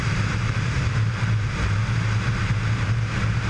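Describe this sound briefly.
Motorcycle riding at a steady highway cruising speed: a steady low engine and road drone, with wind rushing past the camera on top. There is no change in speed.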